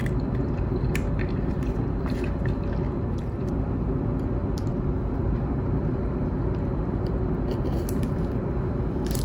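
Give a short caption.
A knife cracking through the hard chocolate coating of Oreo cream cheese balls and into the soft filling: spells of small crunching, crackling clicks over a steady low hum.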